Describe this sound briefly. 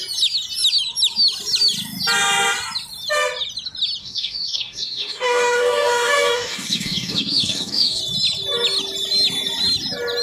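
A flock of baby chicks peeping constantly, many rapid high chirps overlapping.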